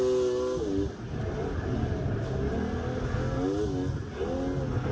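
Small vehicle's engine revving and easing off several times. Its pitch climbs and holds high for about a second, drops, then rises and falls again twice more.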